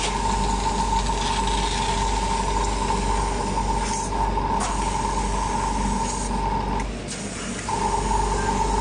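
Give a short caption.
Motor-driven spray gun running with a steady whine and hissing air as chocolate is sprayed.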